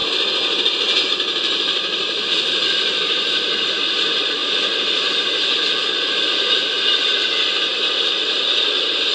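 Steady rolling noise of a long train crossing a steel trestle bridge, heard as played back through a device's speaker and re-recorded, so it sounds hissy.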